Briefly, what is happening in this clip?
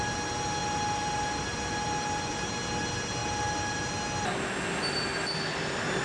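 Steady industrial machinery noise in a factory hall: an even rushing noise with several steady high whining tones over it.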